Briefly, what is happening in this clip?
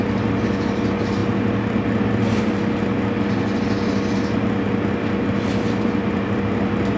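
Steady hum and whir of a running electric motor, even in level.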